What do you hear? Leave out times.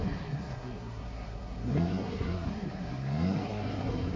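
Pontiac Sunfire's four-cylinder engine revved while the car stands still, heard from inside the cabin.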